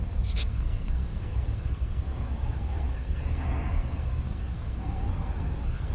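Woodland sounds: a steady high-pitched drone, with a short animal call about three to four seconds in and a few faint clicks.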